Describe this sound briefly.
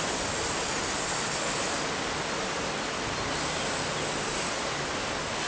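Steady rushing of a nearby river. Over it, the whine of the RC excavator's electric motors comes and goes several times as its boom and bucket move.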